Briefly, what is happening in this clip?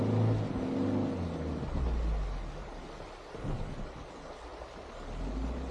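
Suzuki Jimny engine pulling the vehicle slowly along a rough forest track, heard from outside on the roof.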